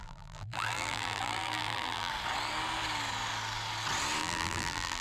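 WLtoys 144001 1/14-scale electric RC buggy's motor and drivetrain whining, starting suddenly about half a second in and rising and falling in pitch several times as the car speeds up and slows, over a steady hiss.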